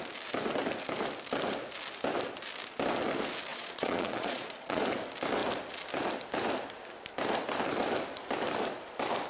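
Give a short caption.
Aerial fireworks display: a rapid string of shell bursts and reports.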